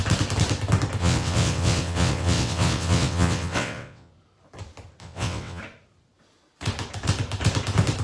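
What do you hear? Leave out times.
Speed bag being punched in quick succession, the bag rattling against the rebound platform in a fast, continuous drumming of thuds.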